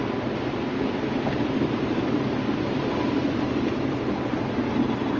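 A boat's engine running steadily, under an even hiss of wind and water.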